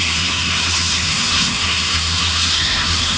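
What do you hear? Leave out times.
Corded power tool running steadily as it cuts through the exhaust pipe under an old Ford F-100 pickup, with a constant low hum beneath it.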